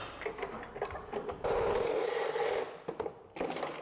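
Power drill running in a burst of about a second, drilling through the snowmobile's tunnel, with scattered knocks and clicks before and after it.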